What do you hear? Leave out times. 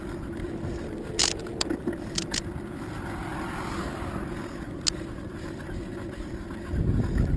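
Wind buffeting the microphone and tyre noise on asphalt as a bicycle rolls along, with a few short sharp clicks and rattles.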